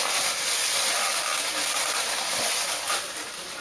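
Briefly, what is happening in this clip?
Packaging being handled while a subwoofer is unpacked from its box: plastic and cardboard rustling and crinkling, with a few knocks.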